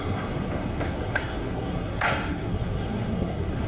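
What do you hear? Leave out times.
A few sharp clicks and knocks from handling a metal-cased USB hub on a desk and pushing a USB cable plug into one of its ports.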